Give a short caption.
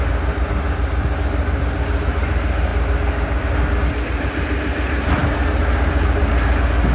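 EMD GP7 road-switcher's two-stroke V16 567 diesel engine running as the locomotive pulls a cut of boxcars, a steady low rumble that grows louder as it approaches.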